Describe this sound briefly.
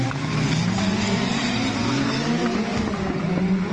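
Several 4-litre class autocross racing cars on a dirt track, their engines revving up and down through the gears at once.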